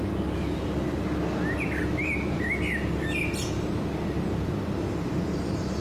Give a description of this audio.
behind the Villa Wahnfried, the tomb of richard and cosima wagner